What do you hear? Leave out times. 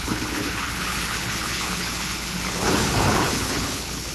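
Washworld Razor Double Barrel touchless car wash spraying water and foam over a car: a steady hiss of spray that builds gradually.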